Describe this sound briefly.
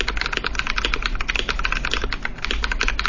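Continuous fast typing on a KBD67 Lite keyboard with a polycarbonate plate, fitted with Akko CS Matcha Green tactile switches lubed with Krytox 205g0 and PBT keycaps. A dense run of keystrokes with a few brief pauses.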